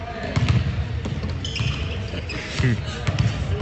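Basketballs bouncing on a hardwood court, an irregular run of thuds, with a brief murmured 'mm' from a voice near the end.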